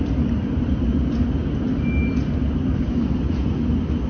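Steady low hum of a London Underground S-stock electric train standing at the platform, with a short high beep about two seconds in.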